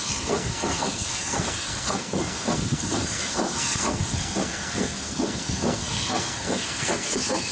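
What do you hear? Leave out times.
Steam-hauled passenger train running, heard from a carriage window: a steady rushing hiss with a quick, regular beat from the locomotive and wheels.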